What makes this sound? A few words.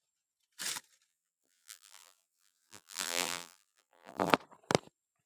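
digging stick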